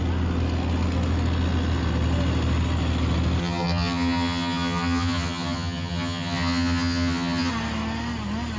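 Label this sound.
chainsaw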